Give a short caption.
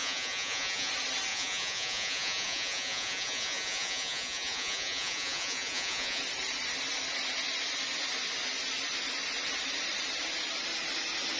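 Band sawmill cutting lengthwise through a large timber: a loud, steady noise of the blade in the wood and the mill running, with no letup.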